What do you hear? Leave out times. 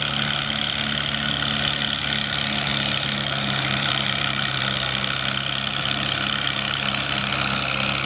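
Cockshutt 35 tractor engine pulling a weight-transfer sled, running steadily under heavy load.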